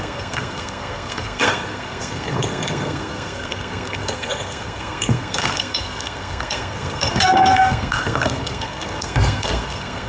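Scattered clinks and knocks of plates, bowls and a spoon on a dining table, with one louder, briefly ringing clink about seven and a half seconds in.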